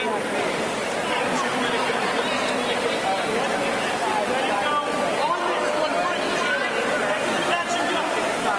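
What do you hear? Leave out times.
A steady din of many voices shouting and cheering from a crowd, with the rushing whoosh of Concept2 rowing-machine flywheels under it.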